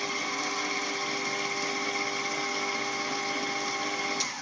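Electric stand mixer's motor running at a steady speed, dry-mixing flour, yeast and salt in its steel bowl before any water goes in. It switches off near the end.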